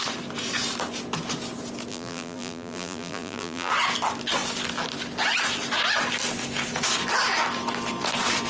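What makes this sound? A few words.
zipper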